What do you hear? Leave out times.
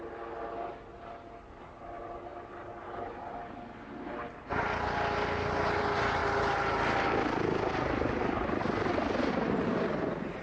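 Kawasaki OH-1 scout helicopter flying past, its twin turboshaft engines giving a steady whine over the rotor sound.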